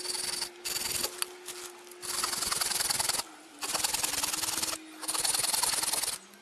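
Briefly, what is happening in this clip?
Red-handled folding saw cutting through a thin wooden pole in rasping back-and-forth strokes, about a dozen of them with short pauses between.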